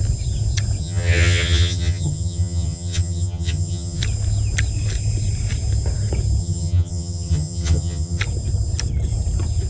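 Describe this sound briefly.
A steady, high-pitched chorus of insects, with a low rumble underneath and many scattered sharp clicks.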